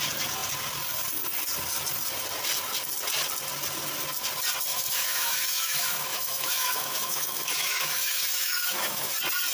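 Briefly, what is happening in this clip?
High-pressure washer jet spraying water against a car's underbody.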